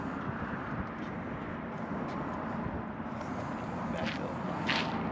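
Steady rushing noise of road traffic on the adjacent highway, with no single distinct event standing out.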